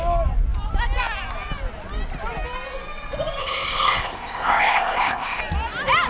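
High-pitched women's voices shouting and calling out over one another during a touch football match, players and sideline spectators yelling as the play runs. A low rumble sits under the voices in the first second.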